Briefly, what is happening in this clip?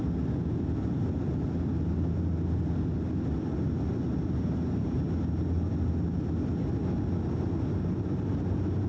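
Cabin drone of a DHC-8-400 (Q400) turboprop in flight.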